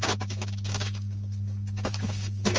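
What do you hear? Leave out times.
Plastic heat-shrink covering film on a balsa model glider fuselage crinkling and crackling in short, irregular bursts as it is peeled back and handled, over a steady low hum.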